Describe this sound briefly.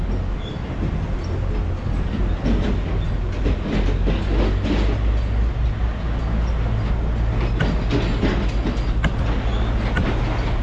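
Motor vehicle driving along a rough, bumpy mountain road: a steady low engine rumble with constant rattling and knocking.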